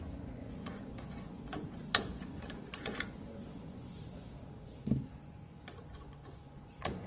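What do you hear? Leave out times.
Scattered sharp clicks and light taps of small computer hardware being handled, over a low steady hum.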